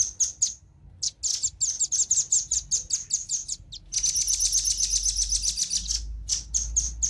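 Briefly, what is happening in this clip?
Male and female velvet-fronted nuthatches calling: runs of rapid, sharp, high chip notes, with some stretches fast enough to run together into trills, broken by short pauses.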